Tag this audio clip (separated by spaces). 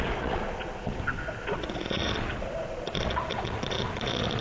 ambience background-sound